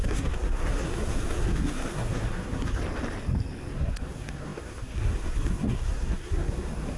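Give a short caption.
Wind buffeting a helmet- or chest-mounted action camera's microphone on a fast mountain-bike descent, over the rumble of knobby tyres rolling on packed dirt. Frequent short knocks and rattles from the Commenal Meta TR trail bike's frame and suspension as it runs over bumps and berms.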